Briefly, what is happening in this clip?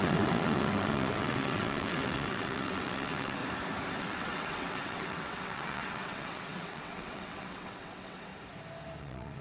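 DB class 151 electric locomotive passing close by as the pusher at the rear of a freight train, its wheels rumbling and clattering over the rails with a steady hum beneath.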